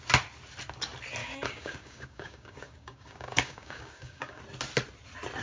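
A cardboard shipping package being opened by hand: four sharp knocks and clicks, with scraping and rustling of cardboard and packing between them.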